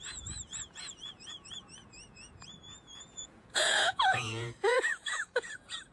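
A high, wavering whistle-like tone over a quick patter of ticks, which stops about three and a half seconds in. Then a sudden loud burst and a person's voice crying out in wavering wails.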